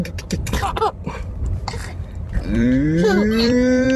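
A baby's voice: a few short babbling sounds, then from about two and a half seconds in a long drawn-out vocal sound that rises slowly in pitch and then holds steady.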